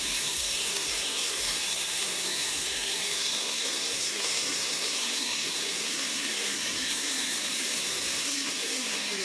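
Electric food processor motor running steadily at full speed, chopping crackers into crumbs for a crust; its pitch wavers slightly, then falls as it winds down and stops near the end.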